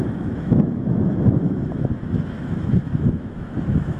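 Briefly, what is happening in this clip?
Thunderstorm with steady rain and wind.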